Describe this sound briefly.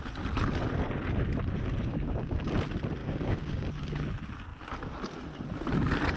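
Mountain bike riding fast down a dirt trail: wind buffeting the action-camera microphone over the rumble of the tyres, with scattered knocks and rattles.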